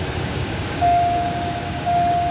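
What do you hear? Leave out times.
Steady low rumble of road traffic and the train at a level crossing.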